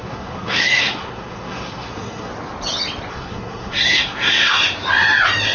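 Young green-winged macaw squawking in separate calls while its flight feathers are clipped: a short call at the start, another about half a second in, a brief one near the middle, then a run of harsher squawks over the last two seconds.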